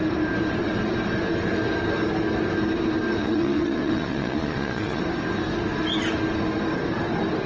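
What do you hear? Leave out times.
Steady, loud machine-like drone: a rushing noise with a few held tones, unchanging throughout.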